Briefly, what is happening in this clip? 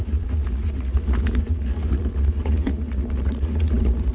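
Mountain bike rolling over a bumpy, leaf-covered dirt trail, heard through a handlebar-mounted camera: a steady low rumble of wind and vibration with frequent small knocks and rattles from the bumps.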